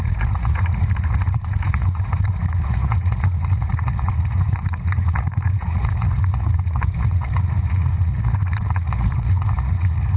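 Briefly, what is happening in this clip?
Mountain bike rolling down a rough dirt and stone trail, heard through a bike-mounted action camera: a steady low drone of wind and vibration rumble, with constant small rattles and clicks from the bike and trail.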